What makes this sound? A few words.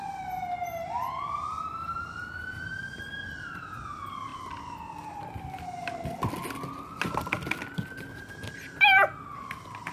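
siren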